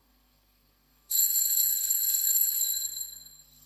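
Altar bell rung once at the elevation of the consecrated chalice: a sudden bright, high ring about a second in, held for about two seconds and then fading away.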